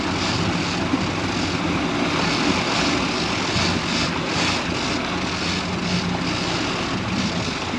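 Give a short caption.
Sportfishing boat underway: its engines running steadily, mixed with wind and the rush of water from the wake.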